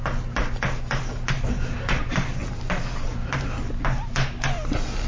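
Chalk writing on a blackboard: an irregular run of sharp taps and short scratches, about two to three a second, as letters are written.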